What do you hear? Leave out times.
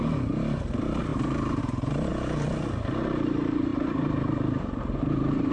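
Yamaha WR450F's single-cylinder four-stroke engine running as the enduro bike is ridden over rocky trail, the revs rising and falling with the throttle.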